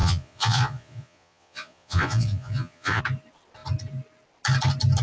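Typing on a computer keyboard: four quick runs of keystrokes with short pauses between them.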